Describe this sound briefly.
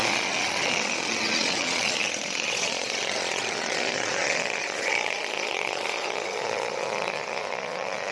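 Racing boats' outboard motors running on the water with a steady buzzing drone, with voices mixed in underneath.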